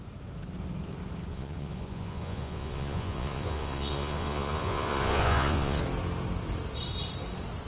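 Motorcycle on the move in traffic: steady engine and road rumble, swelling and easing again about four and a half seconds in.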